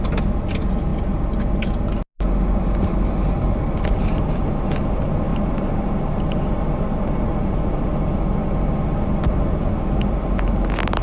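Steady low car engine and traffic rumble heard from inside a car, broken by a brief drop-out about two seconds in. A short higher-pitched sound comes near the end.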